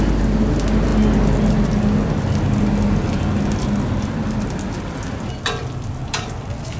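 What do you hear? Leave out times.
Beef burger patties sizzling on a flat-top griddle.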